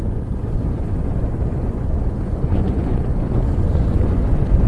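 Steady wind rumble on the microphone mixed with the road and engine noise of a motorbike riding along at a constant pace.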